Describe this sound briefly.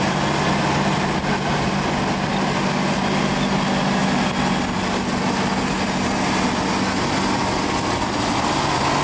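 Heavy diesel engines of a Caterpillar 631E wheel tractor-scraper and a Caterpillar D10N crawler dozer working hard under load as the dozer push-loads the scraper, a loud steady engine drone.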